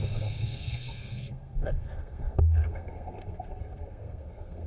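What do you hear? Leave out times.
A scuba diver breathing through a regulator underwater.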